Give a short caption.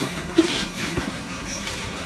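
Excavator and hydraulic container shear working scrap metal: a steady engine and hydraulic hum.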